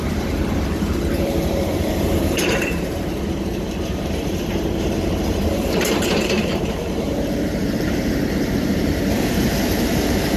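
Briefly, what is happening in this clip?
Heavy construction machinery running steadily, its engine a continuous rumble.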